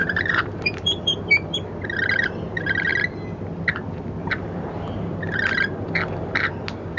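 Rainbow lorikeets chattering while feeding: short chirping calls in quick clusters, with sharp clicks between them.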